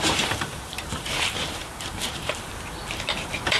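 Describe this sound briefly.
Metal soil block maker being pressed and worked down into wet potting compost in a plastic tray: soft scraping and squelching.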